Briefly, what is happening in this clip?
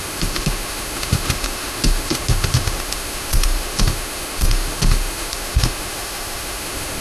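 Typing on a computer keyboard: a run of uneven key clicks.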